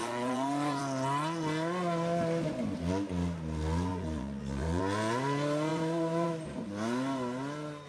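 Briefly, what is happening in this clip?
Off-road competition 4x4's engine revving hard as it climbs a steep dirt slope with its wheels spinning in loose soil, the pitch rising and falling again and again as the throttle is worked.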